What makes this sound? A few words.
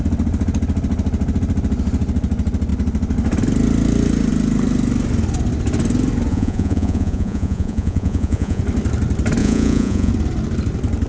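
ATV engine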